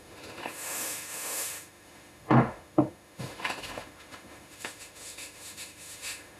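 An aerosol hairspray can (Sebastian Shaper) sprays in one hiss of about a second and a half, followed by a single sharp knock. Then a boar-bristle round brush rasps through a raised section of hair again and again as it is back-combed to tease it.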